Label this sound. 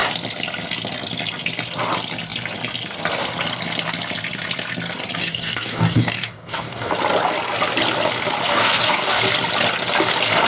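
running water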